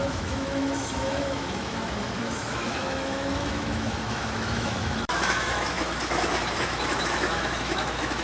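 Steel mine-train roller coaster running past on its track, a steady rumble and clatter of the train's wheels that starts abruptly about halfway through. Before it, a steady hum with faint pitched tones.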